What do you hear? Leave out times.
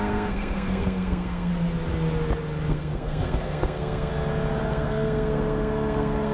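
Race car engine heard from inside the cabin.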